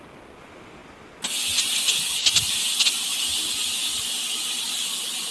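Steady high-pitched hiss of an open video-call microphone line that cuts in suddenly about a second in, after a quiet start, with a few faint clicks soon after.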